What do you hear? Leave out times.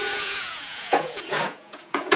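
Electric angle grinder with a sanding pad running against a wooden tabletop, a steady whine over sanding hiss.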